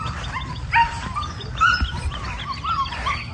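Young chickens cheeping: a string of short, high-pitched calls, several a second, some dropping or rising in pitch.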